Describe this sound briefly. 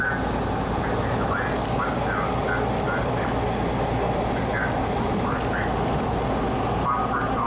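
Bombardier T1 subway train running through a tunnel, heard from inside the car: a steady, loud rumble of wheels on rail and running gear.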